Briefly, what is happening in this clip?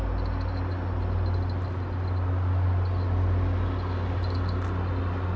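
Steady low-pitched hum over an even rumble of background noise, with a few faint ticks.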